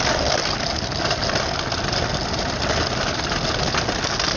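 City street traffic: a vehicle engine running close by over a steady hiss, with scattered clicks and rattles. The noise drops away sharply at the very end.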